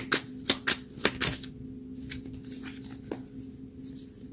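A tarot deck being shuffled by hand: a quick run of crisp card snaps for about a second and a half, then a single snap later on, over a faint steady hum.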